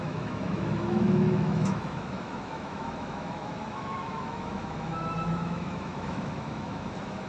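Diesel engine and drivetrain of a Solaris Urbino 18 III articulated city bus, heard from inside the passenger cabin while under way. A low engine drone swells to its loudest about one and a half seconds in, then eases back. A faint rising whine follows as the bus runs on.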